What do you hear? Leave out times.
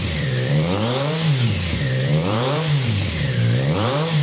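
Triumph Tiger Sport 660's inline three-cylinder engine running through a GPR aftermarket exhaust.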